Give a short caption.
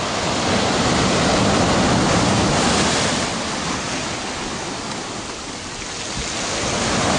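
Storm waves on the sea breaking and washing up the shore.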